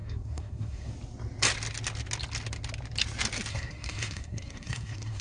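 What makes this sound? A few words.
paper wrapper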